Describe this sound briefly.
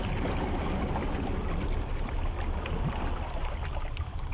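Small waves lapping and washing over a pebble shore, with a few light clicks of stones.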